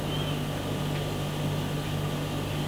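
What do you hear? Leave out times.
A man sipping beer from a glass in a quiet room: a steady low hum.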